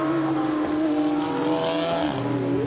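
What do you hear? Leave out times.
Cupra touring race car's engine running at high revs on track, its pitch holding fairly steady and easing slightly.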